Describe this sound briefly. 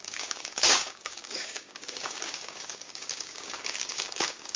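Clear plastic packaging bag crinkling as it is handled and opened.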